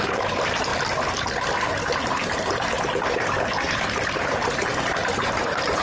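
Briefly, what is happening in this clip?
Water running from a bamboo spout into the stone basin of a Shinto shrine's temizuya purification fountain: a steady splashing trickle that grows gradually louder.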